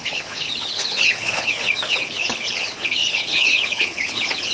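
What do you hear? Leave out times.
A flock of young guinea fowl keets chirping nonstop, many short high-pitched peeps overlapping into a steady chatter.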